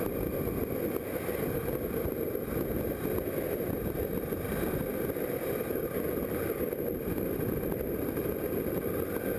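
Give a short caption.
Wind rushing over the microphone mixed with the KTM motorcycle's engine while riding at road speed.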